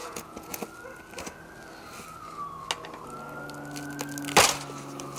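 A siren wailing, its pitch rising and falling slowly twice. Scattered clicks and one sharp crack about four and a half seconds in.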